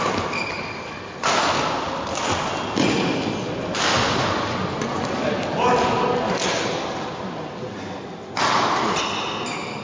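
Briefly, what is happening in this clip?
Badminton play in a large echoing sports hall: a series of sharp racket hits on the shuttlecock and thuds on the court, with players' voices between them.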